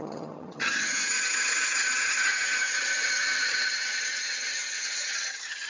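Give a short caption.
Cordless circular saw cutting a notch into a two-by-four.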